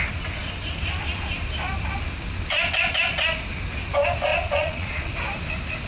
青蛙ㄚ 婆的家, Puli Township - Frog calls
Frog calls
Binaural recordings
Sony PCM D100+ Soundman OKM II